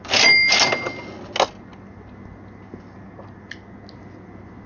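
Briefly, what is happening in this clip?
Brief handling noises at a table.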